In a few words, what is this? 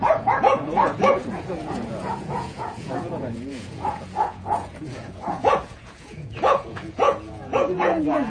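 dog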